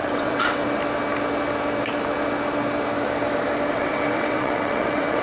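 Hot-air rework station blowing steadily with a faint hum, heating the solder under a plasma display driver chip so it can be pried off. Two small clicks come about a second and two seconds in.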